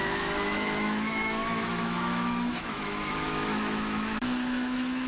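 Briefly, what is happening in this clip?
Saloon race car engine heard from inside the cabin, accelerating hard, its pitch climbing.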